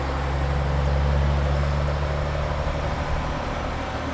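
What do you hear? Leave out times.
KiHa 40-series diesel railcar pulling away from a station.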